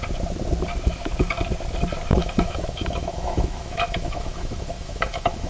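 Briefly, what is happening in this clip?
A small cardboard box being handled and its flaps folded shut.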